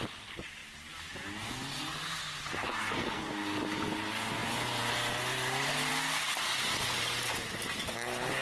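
A rally car's engine revving hard as it accelerates along a gravel stage and passes close by, its pitch climbing and dropping back several times with the gear changes. Gravel and tyre noise is loudest about five and a half to six and a half seconds in as it goes past.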